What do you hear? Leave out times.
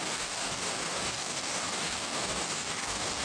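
Waterfall cascading down a rock face, a steady even rush of falling water, running full after heavy rain the day before.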